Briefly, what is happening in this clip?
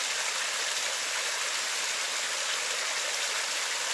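Steady rushing of running water, an even hiss with no distinct drops or splashes.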